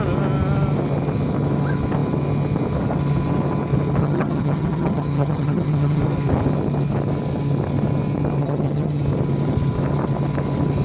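1956 Johnson 5.5 hp two-stroke outboard motor running steadily at cruising speed, with rushing water and wind against the microphone.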